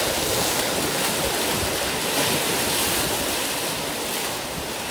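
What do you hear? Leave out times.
Sea waves washing and wind buffeting the microphone in uneven gusts.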